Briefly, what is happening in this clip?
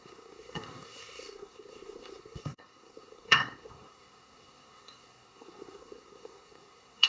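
A silicone spatula stirs and folds flour into soft batter in a ceramic mixing bowl, with a few sharp clinks of a glass bowl and utensil against the mixing bowl.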